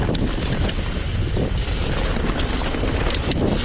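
Mountain bike rolling fast downhill over a leaf-covered dirt trail: steady wind rush on the microphone over tyre rumble, with many small clicks and rattles from the bike.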